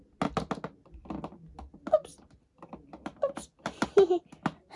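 Light plastic clicks and taps from Lego minifigures and a small plastic toy bag being handled and set down on a Lego baseplate, scattered irregularly.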